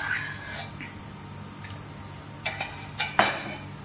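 A metal spoon clinking against glass dishes. There is one clink at the start, then a quick cluster of clinks about three seconds in, the last one the loudest and ringing briefly. A faint, steady low hum sits underneath.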